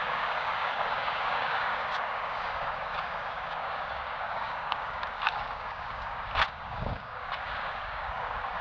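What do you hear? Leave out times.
Steady rush of fast-flowing river water that slowly fades.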